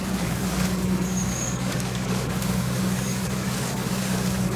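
Truck-mounted leaf vacuum running at work: a loud, steady drone with a strong low hum under a rush of air as its suction hose pulls leaves up from the curb.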